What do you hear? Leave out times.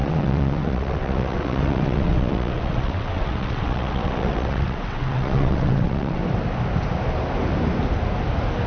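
Heavy rain falling steadily, a dense even hiss with a continuous deep low rumble underneath.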